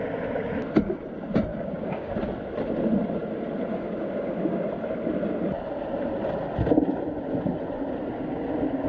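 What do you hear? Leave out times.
Water rushing steadily through a concrete and steel hatchery inflow channel.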